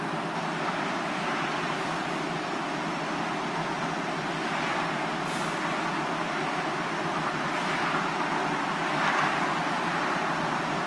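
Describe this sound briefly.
DART light rail train standing at the platform with its equipment running, a steady, even noise that neither rises nor falls. There are a few faint clicks.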